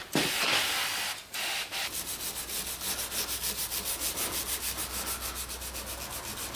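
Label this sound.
scrub brush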